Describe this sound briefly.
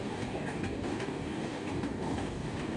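A New York City Subway R188 train pulls out of an elevated station. Its electric traction motors whine upward in rising steps as it starts.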